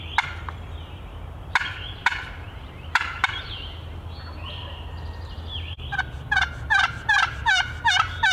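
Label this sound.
turkey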